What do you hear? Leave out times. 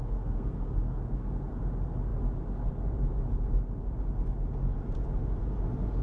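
A car driving along a road, heard from inside the cabin: a steady low rumble of engine and tyre noise.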